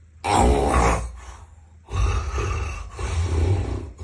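Loud snoring from a person asleep on his back. One long snore starts about half a second in, and a run of further snores follows from about two seconds in.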